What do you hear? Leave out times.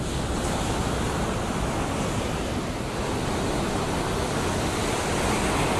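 Rough sea surf.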